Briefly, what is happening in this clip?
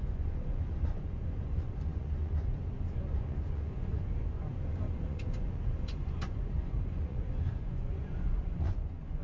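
Airbus A320 flight-deck noise as the airliner rolls along the ground just after landing: a steady low rumble of the engines and airframe, with a few light clicks.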